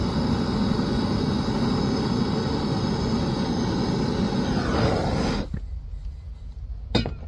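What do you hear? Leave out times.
Handheld gas torch.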